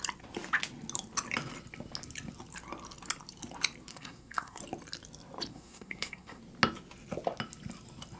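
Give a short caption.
Close-miked eating sounds of yogurt mixed with honeycomb honey being chewed: wet, sticky chewing and lip smacks in many small irregular clicks.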